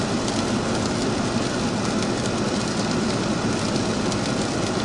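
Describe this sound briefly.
Steady in-flight cabin noise of a Cessna P210 Silver Eagle turboprop: engine, propeller and airflow heard as one even rush with no change in power.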